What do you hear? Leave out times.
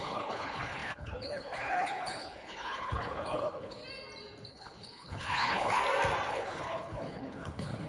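Basketball dribbling on a hardwood gym floor amid overlapping shouts and chatter from players and spectators, echoing in the large gym.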